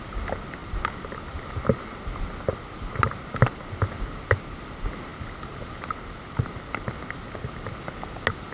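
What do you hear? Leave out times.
Scattered sharp taps and clicks at irregular intervals over a faint steady hiss.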